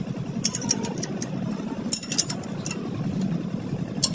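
Steel spanner turning the nuts on a truck's rear wheel hub, giving a few short sharp metal clicks and clinks in small clusters, about a second, two seconds and four seconds in, over a steady low engine hum.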